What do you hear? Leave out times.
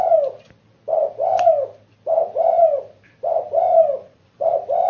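Spotted dove (derkuku) cooing.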